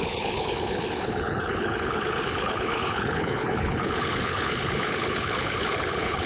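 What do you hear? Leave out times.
Blue Ford tractor's engine running steadily under load, pulling a mounted plough through the soil.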